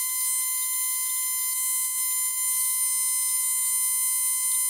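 Small CNC milling machine (a converted Grizzly G0704) running while a 1/4 inch twist drill peck-drills aluminum, giving one steady high-pitched whine that does not change.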